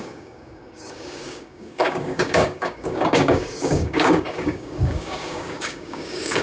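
A run of knocks and rattles, the two loudest about two and a half and four seconds in, as a heavy pinecone wreath is set down and a door is unlatched and opened. A single latch click follows near the end.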